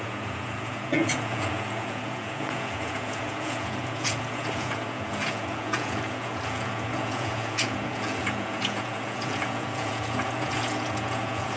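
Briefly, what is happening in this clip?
Hands squishing raw chicken pieces in a thick yogurt-and-spice marinade in a steel plate, with scattered sharp clicks against the metal, over a steady hum.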